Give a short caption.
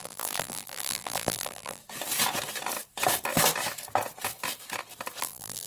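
Clear plastic blister packaging crinkling and crackling as it is slit along its edge with a small metal blade and pried apart, in irregular clicks and scratches.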